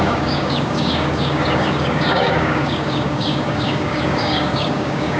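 Songbirds singing, many short chirps in quick succession, over a steady low mechanical hum from the railway.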